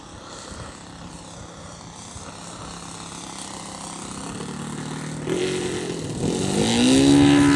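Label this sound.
model airplane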